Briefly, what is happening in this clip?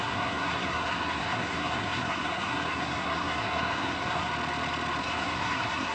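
Scania R500 V8 truck engine running through an open, straight exhaust pipe.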